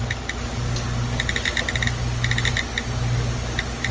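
iPod touch date-picker wheel ticking as it is scrolled through the days, faint clicks coming singly and in quick runs of several.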